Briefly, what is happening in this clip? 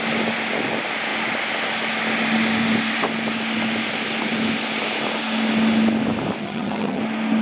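Jet airliner engine noise, a dense steady rush of a passing aircraft.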